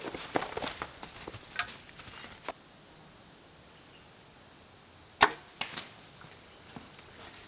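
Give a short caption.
A compound bow shot at an elk.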